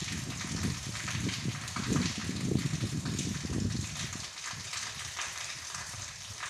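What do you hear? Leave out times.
Rain falling steadily: a hiss full of fine pattering drops.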